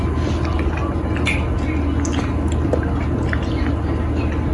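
A toddler chewing strawberries: quiet, wet mouth sounds and small clicks over a steady low room hum, with a single light knock just after the start.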